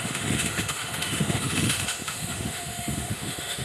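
Gusty wind rumble on the microphone and road noise from riding a two-wheeler along a wet road, with a faint steady whine underneath.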